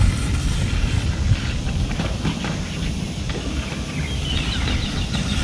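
Wind rumbling on the microphone, with faint taps of floorball sticks on a plastic ball and concrete as players dribble; a few sharper clicks near the end.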